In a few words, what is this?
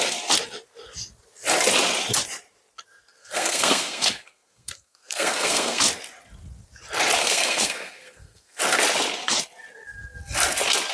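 soil sieving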